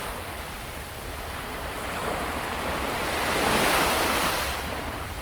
雙口, Lieyu Township - Sound of the waves
Sound of the waves, At the beach
Zoom H2n MS+XY
福建省, Mainland - Taiwan Border